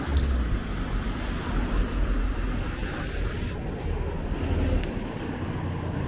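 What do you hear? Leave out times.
Road traffic: several cars driving past on a narrow street, their engine and tyre noise swelling and fading as each goes by, over a steady low rumble.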